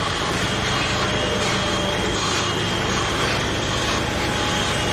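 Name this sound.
piling rig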